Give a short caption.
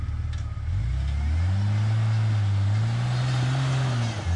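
Rock crawler's engine running steady.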